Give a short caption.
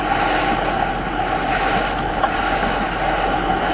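Steady drone of a motorboat running alongside, with water rushing past and wind on the microphone.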